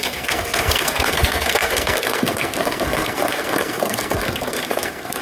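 An audience applauding. The clapping starts abruptly and thins out over the last second or two.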